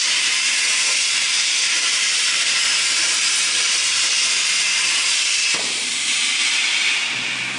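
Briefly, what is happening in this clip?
CNC plasma cutter: the torch starts with a sharp pop.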